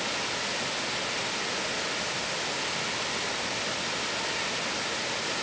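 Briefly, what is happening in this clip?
Wide cascading waterfall rushing over rock.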